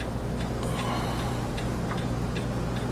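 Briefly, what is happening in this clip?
Steady, evenly spaced ticking like a clock over a constant low hum.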